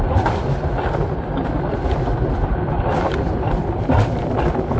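Mountain coaster sled running fast down its steel rail track: a steady rumble of the wheels on the rails mixed with rushing air, with a few sharper knocks along the way.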